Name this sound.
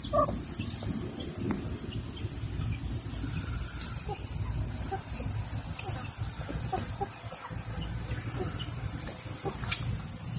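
chicken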